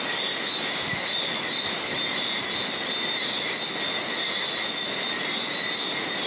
Sainte-Anne, Martinique - Averse à Cap Chevalier
La nuit est tombée depuis une heure, soudain une averse de quelques minutes couvre le bruissement des cabrit-bois. Cap Chevalier, quartier résidentiel de la campagne martiniquaise.